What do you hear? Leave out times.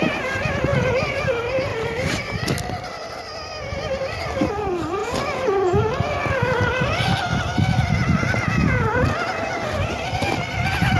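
RC rock crawler's electric motor and gearbox whining, the pitch rising and dipping as the throttle is worked on a slow climb, with a few sharp knocks.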